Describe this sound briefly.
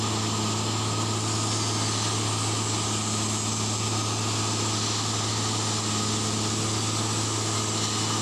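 Plasser & Theurer 09-32 CSM continuous-action tamping machine running while it tamps the track.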